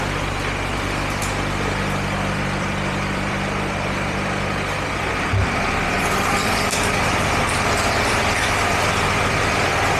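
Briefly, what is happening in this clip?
Narrowboat's diesel engine running steadily under way, a low hum throughout.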